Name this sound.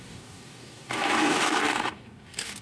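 stones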